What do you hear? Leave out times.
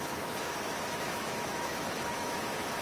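Belt-driven SUMER roller cotton gin running, ginning seed cotton into lint: a loud, steady machine din with a constant whine.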